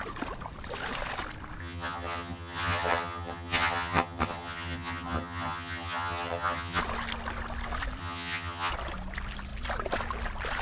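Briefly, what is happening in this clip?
Shallow muddy water splashing and sloshing in irregular strokes as hands grope through the mud and water and legs wade through it.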